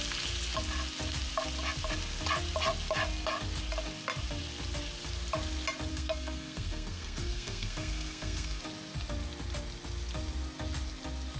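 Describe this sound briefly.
Shrimp frying in butter, oil and minced garlic in a frying pan, sizzling steadily.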